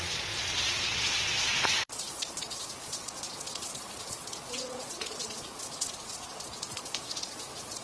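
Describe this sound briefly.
Rain falling.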